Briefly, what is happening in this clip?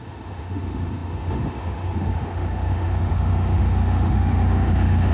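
New Holland D95B XLT crawler dozer's diesel engine running, settling to a steady idle.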